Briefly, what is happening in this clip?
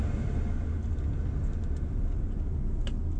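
Car driving on a paved road, heard from inside the cabin: a steady low road-and-engine rumble.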